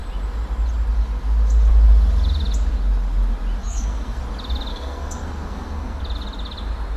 all the mornings of the ... - feb 21 2013 thu
Maribor, Slovenia, 21 February 2013, 07:30